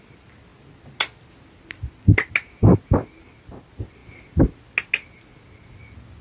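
A run of short, uneven sharp clicks, some with a dull knock under them, bunched in the middle.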